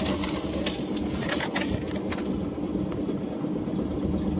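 A boat's motor runs steadily with a low hum, and several sharp clicks come in the first two and a half seconds.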